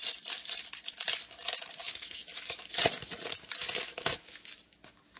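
Wrapper of a baseball card pack being torn open and crinkled: a run of short rips and rustles, the sharpest about three seconds in, dying away in the last second.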